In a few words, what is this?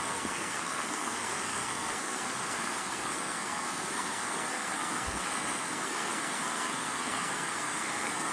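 river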